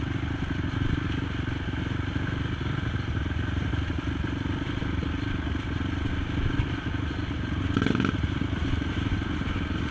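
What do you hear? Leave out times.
Quad (ATV) engine running steadily as it rides a rough, muddy trail.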